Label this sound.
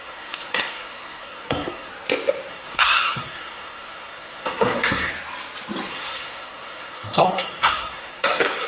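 pouring liquid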